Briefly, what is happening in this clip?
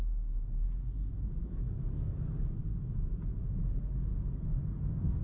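Road and tyre rumble inside the cabin of a moving Hyundai Kona Hybrid, a steady low drone.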